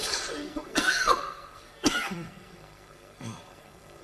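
A person's voice making a few short sounds that are not words, in three or four brief bursts about a second apart, like coughs or throat-clearing.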